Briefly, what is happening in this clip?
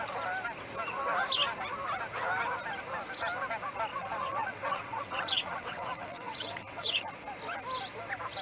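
Osprey calling at the nest.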